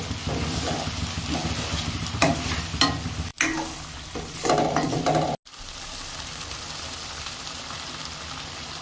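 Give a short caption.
Ginger-garlic-onion paste sizzling in hot oil in a stainless steel pan while a steel spoon stirs and scrapes the pan.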